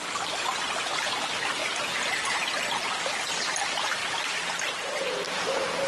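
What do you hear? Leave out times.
Small shallow woodland brook trickling and babbling over stones, faint and steady.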